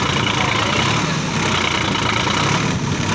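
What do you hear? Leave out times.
Sonalika DI 42 tractor's diesel engine running steadily.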